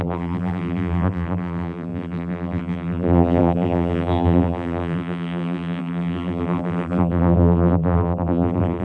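A motor vehicle's engine running while moving along a road, with wind rushing over the microphone; the wind noise swells twice.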